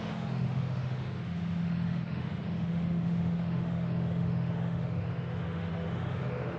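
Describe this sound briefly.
Avro Lancaster bomber's four Rolls-Royce Merlin piston engines droning in low flight.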